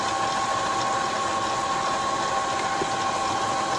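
Epson ET-2850 EcoTank printer running its initial ink charge after the tanks are filled: a steady mechanical whir with two held tones.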